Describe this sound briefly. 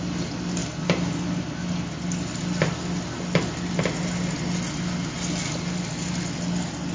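Omena fish stew sizzling and simmering in a frying pan while a plastic spatula stirs it, with scattered light knocks of the spatula against the pan.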